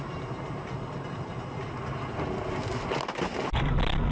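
Steady vehicle and road noise recorded by a dash cam, broken by a short clatter of sharp knocks about three seconds in. Near the end it gives way abruptly to a much louder, muffled low vehicle rumble.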